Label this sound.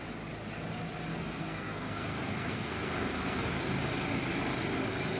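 car engine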